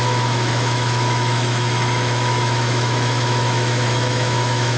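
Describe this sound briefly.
Milling machine spindle running steadily as a number 21 twist drill bores a tap-drill hole for a 10-32 thread into an aluminum block. A steady low hum with a steady higher whine runs throughout.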